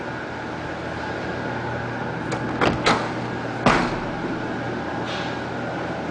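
A door being opened: two quick clicks of the latch, then a louder knock about a second later as it swings open, over a steady hum.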